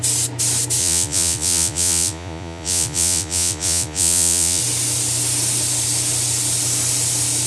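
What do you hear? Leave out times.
Paint spraying in many short hissing bursts as a small diecast van body is coated white, over a steady low hum.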